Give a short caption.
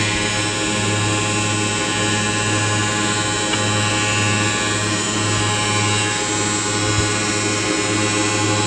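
Three-blade wet tile cutting machine running.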